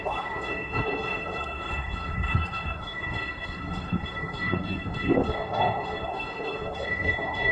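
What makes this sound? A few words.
train horn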